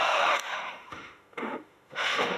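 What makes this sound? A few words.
heat gun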